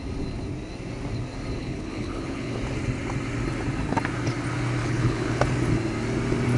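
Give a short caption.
Jeep Wrangler engine running at low, steady revs as it crawls over rocks toward the listener, growing steadily louder.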